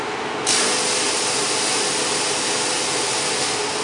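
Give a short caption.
Steady whir of the Corsair Obsidian 700D's stock case fans with a fog machine running, holding a low hum throughout.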